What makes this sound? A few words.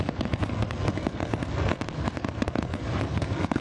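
fireworks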